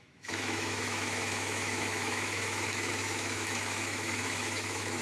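Xtraon note counting machine starting up about half a second in and feeding a stack of banknotes through its rollers: a steady, fast whir of the motor with the rapid flutter of the notes.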